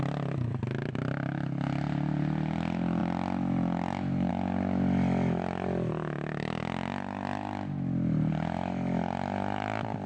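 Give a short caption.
Motorcycle engine of an off-road go-kart running hard, revving up and down over and over as the kart slides around on grass.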